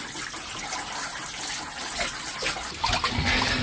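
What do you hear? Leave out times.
Running water splashing over a Samoyed's coat during its bath.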